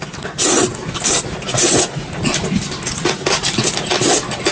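Noodles being slurped and chewed: a few loud, hissing slurps in the first two seconds, then smaller wet chewing and smacking noises.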